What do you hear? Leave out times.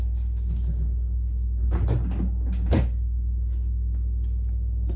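Scattered light taps and clicks of gloved hands and tools handling an opened Samsung Galaxy Note 9 phone on a silicone repair mat.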